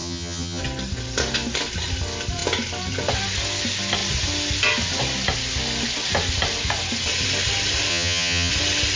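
Diced onion and browned ham sizzling in oil in a stainless-steel stockpot while a spoon stirs them, with short scrapes and clicks of the spoon against the pot. The sizzle gets louder in steps and cuts off suddenly near the end.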